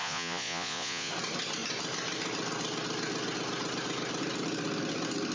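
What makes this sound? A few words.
lawn tractor engine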